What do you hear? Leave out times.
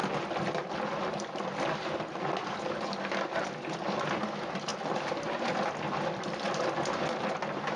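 Black walnuts in their shells clattering against each other and the stainless steel sink in water as gloved hands scrub and swish them with a brush.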